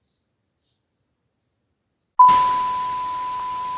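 Dead silence, then about two and a half seconds in a TV static transition effect cuts in suddenly: loud white-noise hiss with a steady high beep like a test tone, loudest at its onset and settling slightly.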